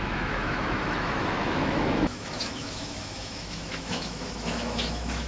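Water running from a tap into an outdoor sink, swelling slightly, then cutting off suddenly a little over two seconds in. After it comes quieter open-air background with a few faint short chirps.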